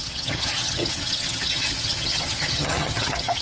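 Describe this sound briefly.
Small whole onions sizzling in hot oil in an aluminium handi pot, with a metal spoon stirring them and clicking against the pot.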